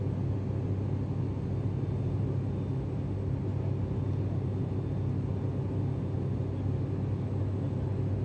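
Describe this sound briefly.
Turboprop airliner's engine and propeller in cruise, heard inside the cabin: a steady, loud low drone with a constant hum.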